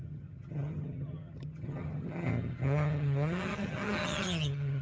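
Chevrolet Cruze's four-cylinder engine revved in short blips, then held higher for about two and a half seconds during a burnout attempt, with a brief hiss near the end before the revs drop.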